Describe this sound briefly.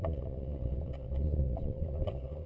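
A motor vehicle's engine running nearby with a low rumble and a steady hum.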